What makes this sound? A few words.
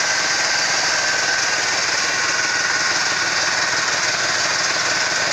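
grinding mill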